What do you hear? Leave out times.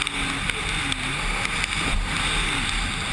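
Knocks from the helmet-mounted camera being handled.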